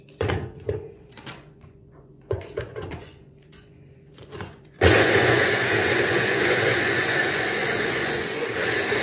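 Braun hand blender's chopper attachment mincing onion chunks: the motor starts suddenly about four and a half seconds in and runs steadily at full speed. Before it, a series of knocks as the onion pieces are dropped into the plastic chopper bowl and the motor unit is fitted on.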